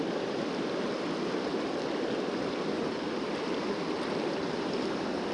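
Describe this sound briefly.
Fast river water rushing over rocks in a shallow riffle: a steady, loud rush close to the microphone.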